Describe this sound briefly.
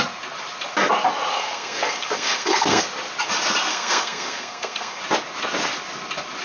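Handling noise: scattered sharp clicks and knocks at irregular intervals as objects and a power bar are moved about.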